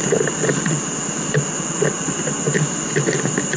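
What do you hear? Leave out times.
Blue tits on the wooden floor of a bird feeder strewn with sunflower seeds: irregular light taps, clicks and seed rustles, with a few heavier thumps as birds land and leave. A steady high-pitched tone runs throughout.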